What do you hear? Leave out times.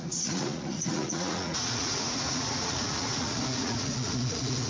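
A car engine revving in quick blips.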